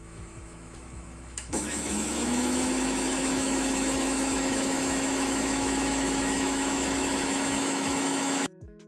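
Electric mixer grinder grinding green chillies and cumin seeds into a smooth paste. The motor starts about one and a half seconds in, its pitch rising briefly as it spins up, runs steadily at full speed for about seven seconds, then cuts off suddenly.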